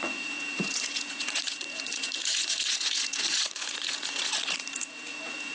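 Foil wrapper of a hockey card pack being torn open and crinkled by hand: a dense crackle of crinkling that starts about half a second in and stops about four and a half seconds in.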